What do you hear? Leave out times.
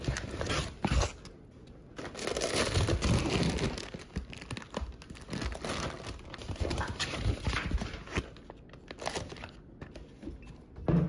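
Plastic food packaging and a reusable shopping bag crinkling and rustling as groceries are handled and unpacked.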